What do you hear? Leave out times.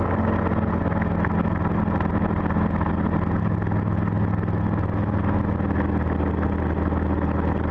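Calidus gyroplane's engine throttled back to idle during a power-off descent for landing, heard from inside the enclosed cockpit as a steady hum.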